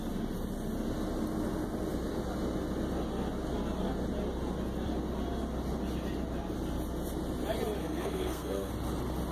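A Metro-North commuter train standing at the platform, its steady running hum filling the air, with people's voices in the background from about seven and a half seconds in.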